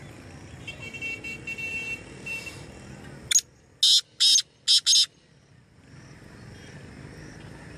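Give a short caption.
Black francolin calling: a short sharp note.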